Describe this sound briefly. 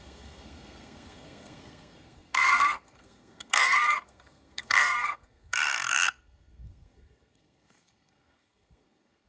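A crow cawing in two runs.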